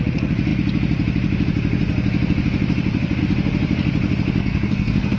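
Quad-bike ATV engine idling steadily with a rapid, even putter.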